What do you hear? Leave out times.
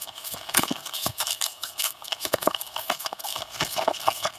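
Snow shovel digging into deep, packed snow: an irregular run of short crunches and scrapes as the blade is driven in and snow is lifted away.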